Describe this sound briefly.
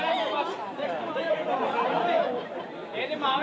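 Chatter of a small crowd: several voices talking over one another at once, with no single speaker standing out.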